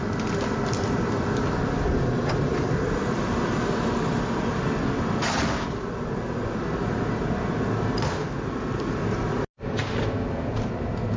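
A shop heater's blower running steadily, with a few sharp knocks. The sound drops out for an instant about nine seconds in.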